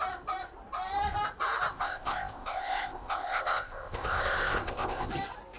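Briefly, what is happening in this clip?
A flock of brown laying hens clucking and calling over one another without a break.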